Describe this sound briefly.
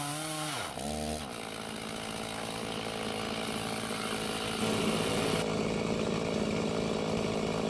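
Stihl gas chainsaw on a micro chainsaw mill, ripping lengthwise down through a standing black cherry log.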